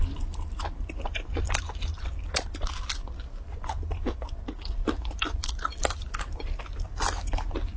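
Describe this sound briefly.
Close-miked chewing and biting of pizza with a crisp crust: an uneven, continuous run of crunchy clicks and wet mouth sounds.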